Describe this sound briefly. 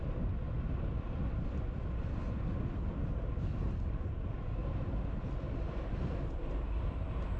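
Mountain bike riding heard from a GoPro: wind buffeting the microphone over a steady rumble of tyres and bike.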